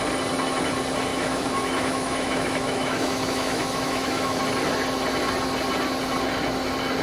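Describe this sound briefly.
C-5A Galaxy cargo bay doors closing.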